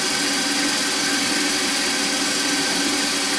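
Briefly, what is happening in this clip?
Milling machine spindle running steadily, a hum with several steady tones, while a small drill bit is fed into a thin aluminium plate.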